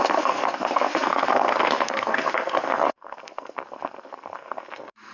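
Gochujang broth with rice cakes at a hard boil in a frying pan: a loud, dense bubbling crackle. About two and a half seconds in it cuts off abruptly and comes back quieter, then cuts again near the end to a faint steady simmer.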